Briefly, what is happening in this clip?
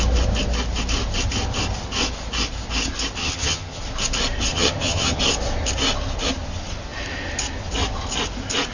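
Dark brown pastel pencil scratching across textured pastel paper in a run of short, rapid strokes.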